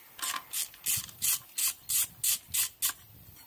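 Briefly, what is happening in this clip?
A hand tool working the last fastener on a Suzuki Alto's carburettor air filter housing base: a few light clicks.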